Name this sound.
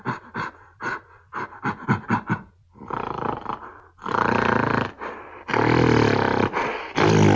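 gorilla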